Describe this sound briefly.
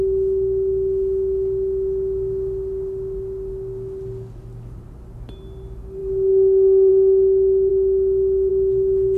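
Tuning fork tuned to the note G, the throat-chakra fork of a chakra set, struck and ringing as one steady pure tone that slowly fades.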